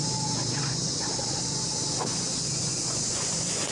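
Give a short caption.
Steady high-pitched insect chorus, crickets or cicadas.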